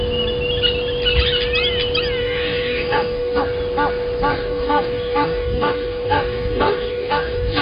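Birds calling at a waterhole: a burst of rising and falling whistled calls, then, from about three seconds in, one bird gives a steady series of honks, about two a second. A steady hum runs beneath them throughout.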